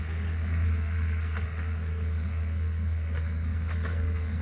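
Hitachi ZX48U mini excavator's diesel engine running steadily while the bucket works brush out of a ditch, with a few faint clicks.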